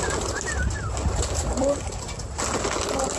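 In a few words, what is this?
pigeon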